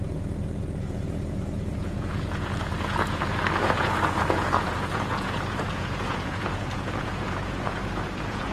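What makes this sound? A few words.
car engine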